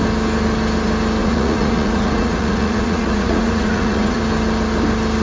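Steady mechanical hum at a constant low pitch, over a faint low rumble.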